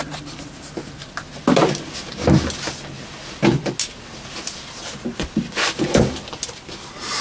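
Handling noise: a few soft knocks and rustles as hands move a paper card, a box and a leather knife sheath on a cloth-covered table, the loudest a dull thump about two and a half seconds in.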